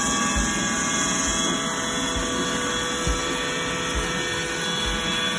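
Roomba robot vacuum running: a steady whirring hum of its vacuum motor and brushes with a high whine, plus a soft low thump about once a second.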